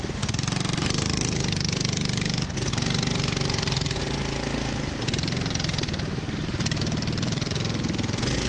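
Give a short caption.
Mega Moto 212 mini bikes' 212cc single-cylinder four-stroke engines running steadily under way, the engine note wavering a little with the throttle.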